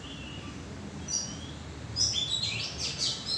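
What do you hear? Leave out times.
Oriental magpie-robin singing.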